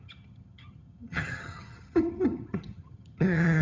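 A man's soft, breathy laughter: a breathy exhale followed by a few short chuckles, then his voice starting near the end.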